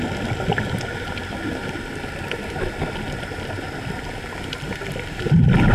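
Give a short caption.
Scuba diver breathing through a regulator, heard underwater.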